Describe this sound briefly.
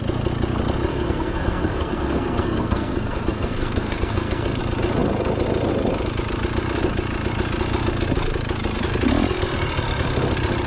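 2023 KTM 300 XC two-stroke dirt bike engine running while being ridden on a trail, its pitch rising and falling with the throttle.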